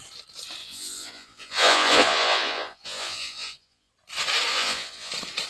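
Cast net thrown onto a river: a rustling splash about one and a half seconds in as the weighted net hits the water, then more splashing and rustling as it sinks and is drawn in by its rope.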